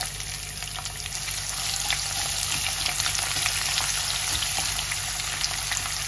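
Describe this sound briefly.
Whole spices sizzling in hot oil in a nonstick kadai, with scattered clicks of spices dropped in and a silicone spatula knocking the pan.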